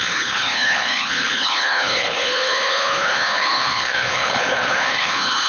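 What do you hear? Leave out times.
Rave ENV 90 nitro RC helicopter in aerobatic flight: its two-stroke glow engine and rotor whine continuously, the pitch rising and falling over and over as it is thrown through manoeuvres.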